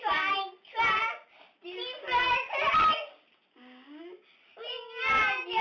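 Two young children singing together without accompaniment, in short phrases with brief breaks between them, softer for a moment past the middle.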